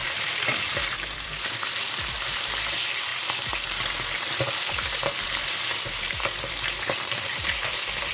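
Seasoned chicken wings sizzling steadily as they fry in hot oil in a nonstick wok, with scattered light knocks and scrapes of a spatula turning them.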